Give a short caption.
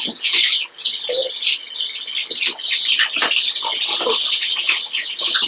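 Bath tap running steadily while hands rinse hair under the stream. The water splashes irregularly as it breaks over the head and fingers.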